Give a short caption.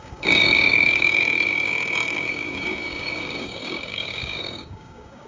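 End mill on a vertical milling machine cutting into a cast crankshaft counterweight, trimming it for balancing.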